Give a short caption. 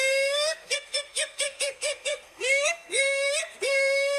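A man hollering into a microphone in the traditional contest style. He holds long, high calls on one steady pitch, most ending in a quick upward flip.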